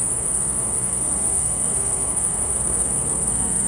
走 ‧ 讀桃米 人文空間, Taomi Ln., Puli Township - Insect sounds
Insect sounds
Zoom H2n MS+XY